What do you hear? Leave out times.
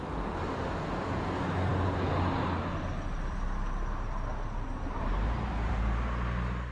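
Road traffic noise.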